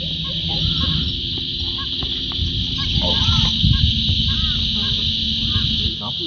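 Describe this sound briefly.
Insects calling in a steady high-pitched drone, with faint short chirps scattered through it.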